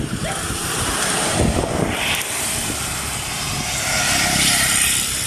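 Road traffic close by: engine rumble and tyre noise, swelling about three and a half seconds in as a three-wheeler auto-rickshaw drives past.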